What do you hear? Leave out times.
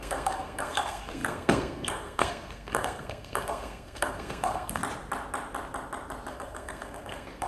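Table tennis rally.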